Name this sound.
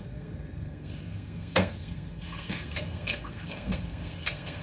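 chain clamp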